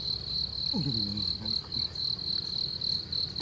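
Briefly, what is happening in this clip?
Insect chorus.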